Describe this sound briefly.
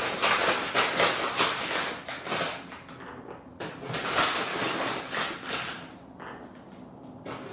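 Irregular crinkling and rustling of plastic packaging as pepperoni slices are pulled out and handled, in bursts with short pauses.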